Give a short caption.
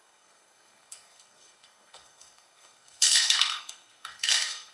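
Light plastic clicks and knocks from a hand-worked 1/34-scale First Gear Mack TerraPro garbage truck model with a Heil Freedom body, as its Curotto Can arm is moved and lifted over the cab.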